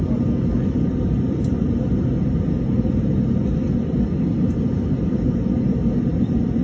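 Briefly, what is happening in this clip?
Steady low rumble inside an airliner cabin, its engines idling while the aircraft stands still on the ground. The noise holds at one level throughout.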